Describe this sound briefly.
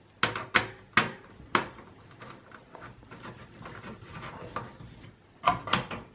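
Irregular clicks, taps and light clatter of a screwdriver turning the screws of a desktop PC's CPU cooler, with the tool and parts knocking against the sheet-metal chassis.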